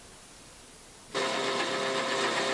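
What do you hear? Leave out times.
Metal lathe running while turning aluminium stock, a steady machine hum with several fixed tones.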